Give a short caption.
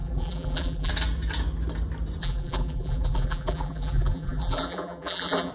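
Small irregular metal clicks and rattles of bolts, washers and nuts being threaded by hand, fastening a table saw's extension wing to the saw's table.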